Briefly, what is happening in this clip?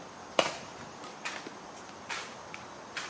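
Ceremonial guards' metal-tapped shoes clicking on the stone plaza.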